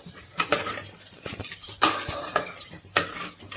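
Steel ladle stirring thick masala in a clay pot, scraping and clinking against the pot's wall in irregular strokes.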